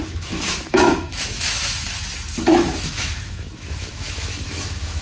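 Two sharp knocks, about a second in and near three seconds, over light rustling, as a baby monkey scrambles up onto a shelf unit.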